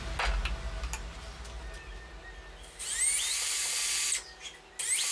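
Cordless drill boring holes through MDF. It runs briefly at the start, then runs again twice, at about two and a half and four and a half seconds in, each time spinning up with a rising whine.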